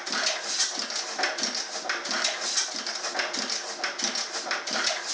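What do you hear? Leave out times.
Benz & Spol single-cylinder horizontal stationary engine running steadily, its mechanism making a rapid, even clatter of sharp ticks.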